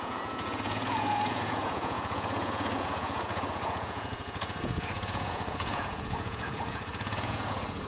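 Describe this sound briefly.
ATV engine running as the quad drives back and forth pushing snow with its front loader bucket, its pitch rising and falling with the throttle.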